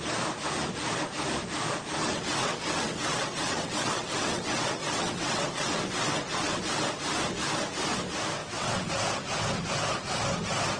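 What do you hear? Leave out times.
Multi-blade gang saw cutting a marble block.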